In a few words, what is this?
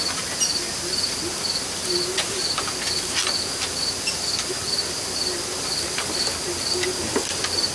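insect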